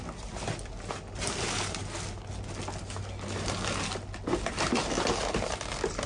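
Plastic garbage bags and food packaging rustling and crinkling as someone rummages through a dumpster of discarded produce, with scattered small knocks and crackles that get busier about two-thirds of the way through, over a steady low hum.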